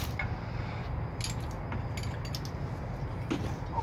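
Scattered light metallic clinks and taps from the engine hoist and floor jack being worked, heard as a handful of short ticks over a steady low hum.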